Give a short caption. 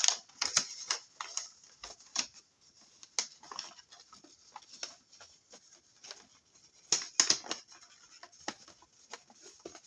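A large sheet of paper rustling and crinkling as hands fold and crease it into an origami figure, in uneven bursts of crackle.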